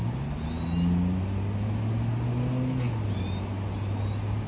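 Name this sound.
engine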